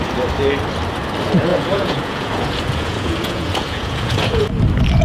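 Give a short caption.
Wind buffeting the microphone in low rumbling gusts, under faint, indistinct voices.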